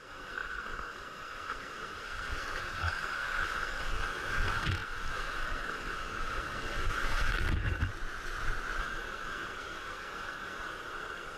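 Whitewater rapids rushing loudly around a kayak, heard from right on the boat, with low rumble from the churning water. Two sudden sharp hits stand out, about four and a half and seven and a half seconds in.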